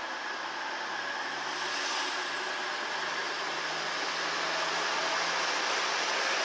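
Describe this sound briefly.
Class 222 Meridian diesel multiple unit passing close along a station platform, its underfloor diesel engines running.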